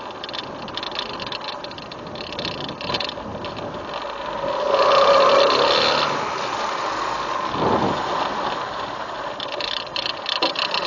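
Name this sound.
motorcycle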